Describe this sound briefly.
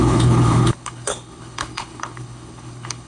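Electric stand mixer with a wire whisk whipping egg whites for meringue.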